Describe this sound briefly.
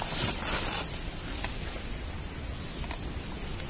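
Irregular rustles and light knocks of a telescopic fishing rod and padded rod bag being handled among reeds and leaves, over a steady faint high-pitched tone.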